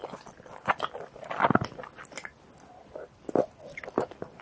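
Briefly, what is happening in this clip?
Close-miked eating sounds of tteokbokki: chewy rice cakes in creamy rosé sauce with melted cheese being bitten and chewed, a steady run of short wet mouth clicks and smacks.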